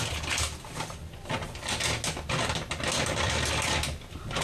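Irregular light clicks and scrapes of a kitchen utensil against a pan or bowl, in short clusters with brief pauses, while more gram flour is added to the ghee.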